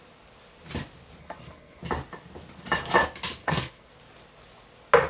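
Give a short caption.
Metal cookware clattering.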